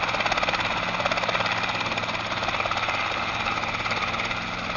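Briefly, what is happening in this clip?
A Robinson R22 helicopter's piston engine and rotor running steadily as it hovers low, with a deep rotor hum.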